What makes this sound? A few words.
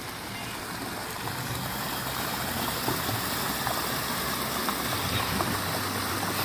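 water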